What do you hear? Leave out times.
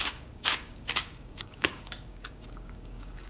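A metal spoon stirring chopped green onion into a soy-sauce seasoning in a glass Pyrex measuring cup.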